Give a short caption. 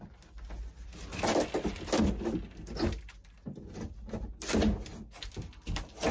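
Wooden ceiling trim and panelling being pried and pulled off a camper's roof framing: irregular knocks and scraping.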